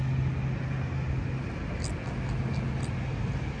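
A pigfish grunting while held out of the water: a low, steady drone that fades about two seconds in and comes back near the end.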